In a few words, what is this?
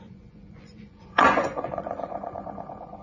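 metal scraps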